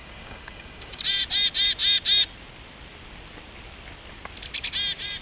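Chickadee giving its chick-a-dee call twice: a few high, quick opening notes followed by a run of about six rapid repeated lower 'dee' notes, the second call, near the end, shorter.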